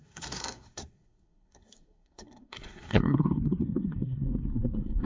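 A few light clicks and rustles of handling, then about three seconds in a loud, steady low rumble starts: a small fishing boat under way while trolling, its motor running with wind on the microphone.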